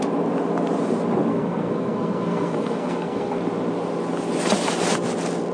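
JR Kyushu 103 series electric train standing at an underground platform, its equipment giving a steady hum. A sharp knock comes about four and a half seconds in, followed by brief hissing.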